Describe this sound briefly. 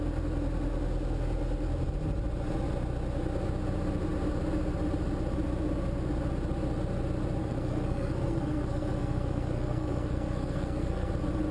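Steady drone of a Diamond light aircraft's piston engine and propeller, heard from inside the cockpit on the base leg of a landing approach.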